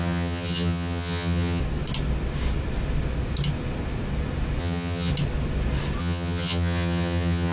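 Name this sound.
computer mouse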